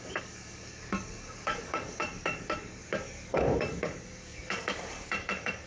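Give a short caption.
Steel mason's trowel tapping terracotta roof tiles to bed them in cement mortar.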